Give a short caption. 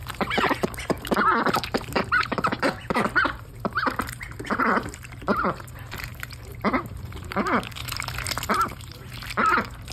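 Ducklings feeding from a bowl of wet cereal and feed.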